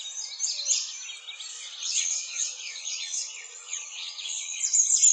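A dense chorus of small songbirds: many quick, high-pitched chirps and trills overlapping, with almost no low sound beneath.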